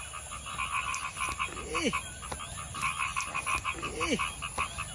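A chorus of frogs calling in rapid pulses, with two short falling calls about two seconds and four seconds in, over a steady low rumble.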